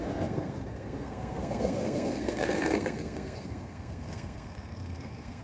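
A vehicle passing by: its noise swells to its loudest about two seconds in and then fades away. There is a short sharp click near the end.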